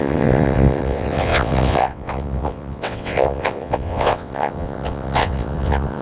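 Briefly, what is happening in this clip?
Close handling noise: a vinyl dry bag and clothing rustle and scrape against the microphone, with scattered clicks and knocks throughout.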